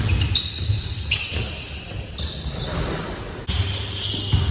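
A basketball bouncing on a hardwood gym floor with a sharp thud at the start, and sneakers squeaking several times as players cut and stop, in a large echoing hall.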